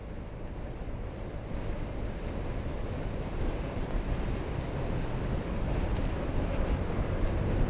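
Wind rushing and buffeting over a full-face motorcycle helmet, picked up by a camera inside the helmet, growing louder as the scooter gathers speed.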